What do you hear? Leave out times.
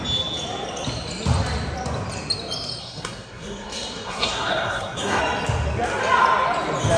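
Indoor volleyball play: players' voices calling out in a reverberant gym, with the ball hitting hands and floor at intervals.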